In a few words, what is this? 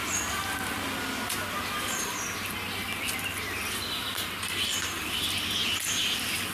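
knocks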